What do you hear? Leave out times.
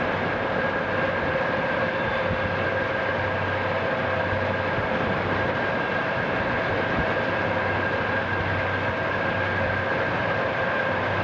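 Southern Pacific freight train's diesel locomotives running at track speed, heard from a car pacing alongside, mixed with the car's steady road and wind noise and a steady high whine.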